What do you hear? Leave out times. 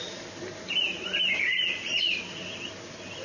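Evening birdsong.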